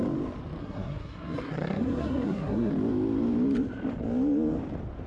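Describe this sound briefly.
Rieju MR 300 Pro enduro motorcycle's 300 cc two-stroke engine revving up and down under throttle on a dirt trail.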